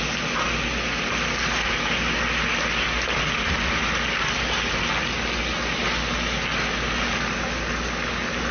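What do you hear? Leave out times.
Chicken fajita strips with sliced bell peppers and onion sizzling steadily in a frying pan while being stirred with a spatula, with occasional light taps of the spatula against the pan.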